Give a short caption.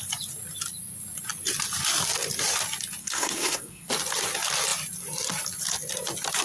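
Fresh green palm fronds rustling, crackling and snapping as hands weave and tuck the leaflets into a basket-shaped nest, in irregular bursts with a brief lull late on.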